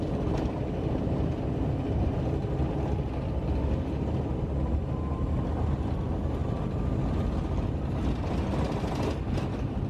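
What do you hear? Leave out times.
Jet airliner heard from inside the cabin during the takeoff roll: a steady, loud rumble of engines and runway.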